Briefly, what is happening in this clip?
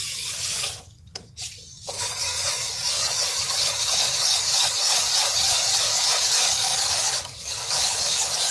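A few clicks from a LEGO Power Functions plug being pressed onto its connector.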